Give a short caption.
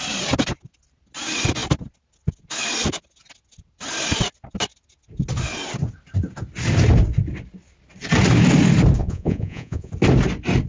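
Carpentry work noise on OSB panels: rubbing and scraping of wood and tools in short bursts, each broken off by a brief silent gap.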